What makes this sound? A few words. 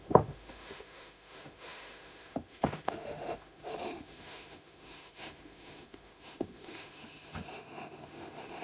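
knocking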